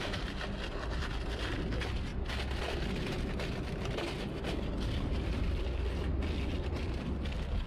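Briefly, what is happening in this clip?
Aluminium foil and a plastic bag crinkling and rustling as they are handled to wrap a fish, with a steady low rumble underneath.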